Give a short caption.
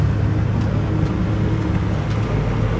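Motorboat engine running steadily underway, a constant low drone, with a rushing hiss of water and wind.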